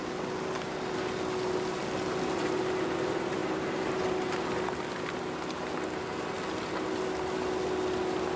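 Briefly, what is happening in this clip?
Case IH Quad Trac 620 tractor engine running steadily under heavy load while pulling a tile plow through wet ground.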